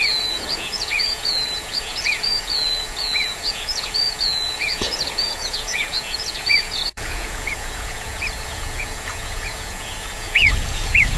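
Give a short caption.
Small birds chirping and calling over and over in short curved notes.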